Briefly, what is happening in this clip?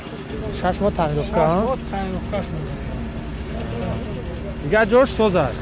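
Several men talking in another language, with a steady engine hum underneath, a car engine idling.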